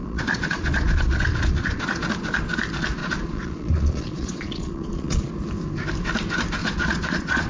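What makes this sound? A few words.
spice grinder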